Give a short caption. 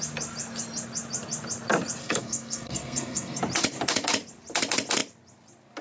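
Pneumatic brad nailer firing nails into pine slats in quick bursts of several sharp shots, with short pauses between bursts.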